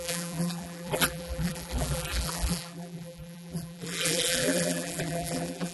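Hot water poured from a Jetboil cooking cup into a glass French press onto coffee grounds, a hissing, splashing pour that starts about four seconds in. Before it comes a faint hiss with a single sharp click about a second in.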